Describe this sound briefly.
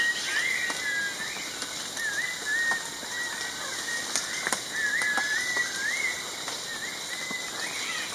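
Forest ambience: a bird repeating short chirping whistles again and again over a steady, high insect drone, with a few faint ticks.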